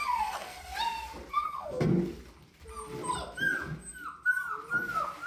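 Young puppies, about five and a half weeks old, whining and whimpering: high drawn-out whines early on, a louder cry about two seconds in, then a run of about seven short rising-and-falling whines.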